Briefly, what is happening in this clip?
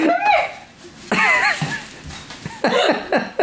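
People laughing in several runs of short ha-ha pulses.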